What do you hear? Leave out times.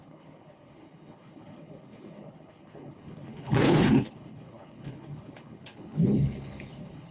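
Low steady cabin and street noise from a vehicle crawling in slow town traffic, broken by a few short louder noises.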